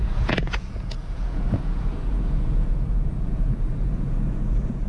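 Road and engine noise heard inside a moving car's cabin at highway speed: a steady low rumble. A couple of sharp clicks come about half a second in.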